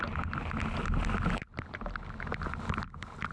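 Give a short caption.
Rain falling, with many irregular sharp ticks of drops striking close by over a steady hiss.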